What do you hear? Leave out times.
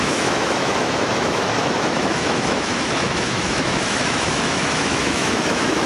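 Steady rush of wind on the microphone of a camera mounted on a motorcycle being ridden at road speed.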